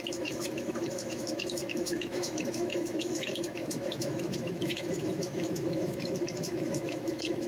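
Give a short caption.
A domestic cat licking lickable paste treat from a squeeze tube.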